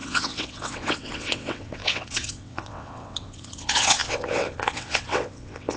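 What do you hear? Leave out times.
Close-miked eating of crunchy nachos.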